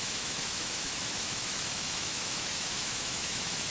Water gun garden hose